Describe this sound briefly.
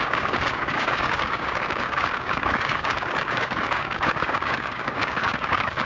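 Steady rush of wind and road noise on the camera's microphone from a Yamaha Lexi scooter riding along an open highway at cruising speed.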